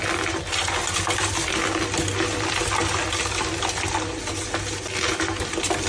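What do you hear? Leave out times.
Reformed gym chalk crushed and squeezed by hand: dense, continuous crunching and crackling as the compressed blocks break up into soft powder.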